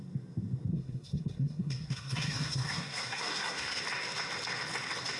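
Low thumps of a handheld microphone being handled. About two seconds in, audience applause starts, a dense patter of claps.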